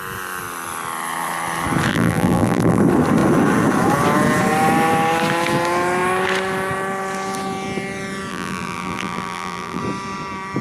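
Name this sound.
model airplane engine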